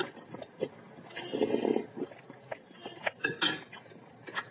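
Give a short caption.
Metal spoon clinking and scraping against a bowl in a string of sharp clicks, with close mouth sounds of chewing and eating between them.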